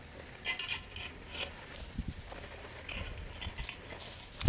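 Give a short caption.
Scattered light clinks and taps as a black metal table-leg frame is handled and fitted against a wooden tabletop.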